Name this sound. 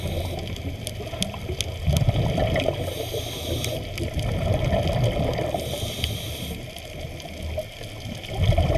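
underwater water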